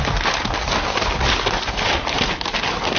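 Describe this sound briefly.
Newspaper crinkling and rustling under the scrabbling paws of a litter of Rottweiler–Australian Shepherd mix puppies.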